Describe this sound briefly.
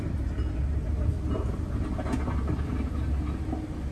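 Steady low rumble of a small tourist road train running slowly, heard from its open carriage.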